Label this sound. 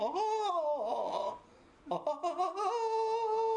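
voice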